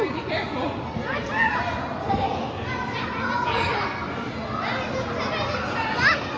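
Children playing in a large indoor hall: several young voices calling out and squealing over a steady background din of play and chatter.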